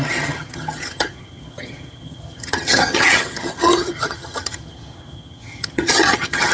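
A long metal spoon stirring and scraping cooked biryani rice against the sides and bottom of an aluminium cooking pot, in uneven strokes, with a couple of sharp metal clinks, one about a second in and one near the end.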